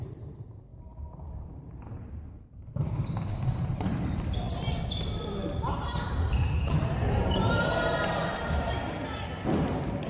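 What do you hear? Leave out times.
Futsal ball being kicked and bouncing on a hardwood sports-hall floor, with players' shouts echoing in the large hall.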